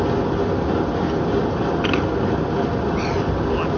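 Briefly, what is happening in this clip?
Large drum fan running with a steady whooshing hum.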